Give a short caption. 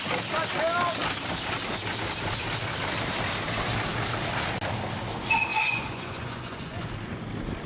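Steam hissing from the 1897 Soame steam cart's engine as it drives off, a loud, steady hiss.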